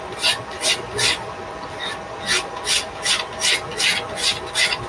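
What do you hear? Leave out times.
Graphite pencil sketching on drawing paper.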